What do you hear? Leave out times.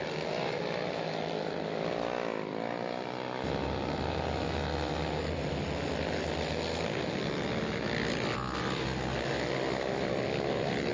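Several racing quad ATV engines running hard, their pitch rising and falling over and over as the riders rev and back off.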